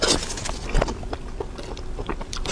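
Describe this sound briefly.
Close-miked eating of spicy shell-on shrimp: repeated crunchy bites and wet chewing, coming irregularly.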